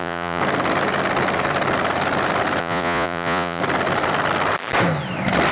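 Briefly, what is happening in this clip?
Dragster engine running in a static demonstration, extremely loud, so loud it hurts the ears.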